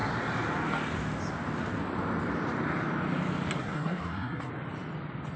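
A steady low mechanical hum and rumble, with one faint click about three and a half seconds in.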